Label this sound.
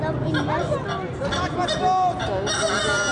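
voice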